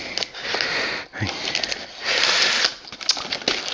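A blade scraping and slicing through packing tape on a cardboard box, in scratchy strokes of about a second with scattered clicks, and one sharp click near the end.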